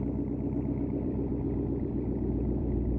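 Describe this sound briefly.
Chevrolet Camaro SS's V8 idling steadily, heard at the exhaust.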